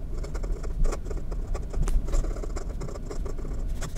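Flexible 14-karat gold nib of a 1925 Wahl Eversharp 641A fountain pen scratching across notepad paper as it writes cursive, in quick, irregular strokes.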